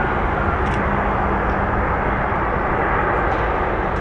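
Boeing 777F freighter's GE90 engines running as the aircraft rolls out on the runway after touchdown: a steady, even rumble.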